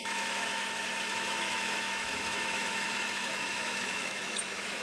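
Small benchtop metal lathe turning aluminium: the motor and spindle run with a steady hum, and the hiss of the tool cutting comes in just after the start.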